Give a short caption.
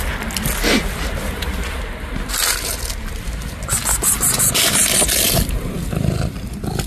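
Scattered clicks and scrapes of handling and movement.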